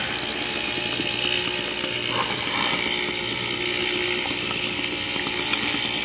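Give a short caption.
A fog machine's small electric pump running with a steady low buzz and a fine rapid rattle, with a few short puffs as the machine pushes out a little fog. The pump is running but moving only a little fluid.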